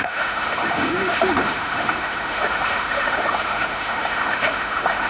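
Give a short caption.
Shallow stream running steadily over rocks.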